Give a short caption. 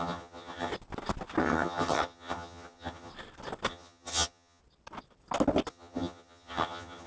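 Irregular knocks, clatter and rustling of household objects being picked up, moved and set down while a room is tidied.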